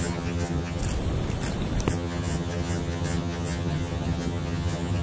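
A cat licking with faint, wet clicking licks at about two or three a second.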